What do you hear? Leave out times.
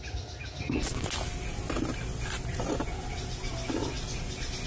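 Small hand trowel working potting soil in a plastic grow bag: a few scattered soft taps and scrapes over a steady outdoor hiss.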